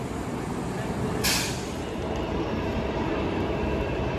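Delhi Metro train running: a steady low rumble with a short hiss about one and a half seconds in.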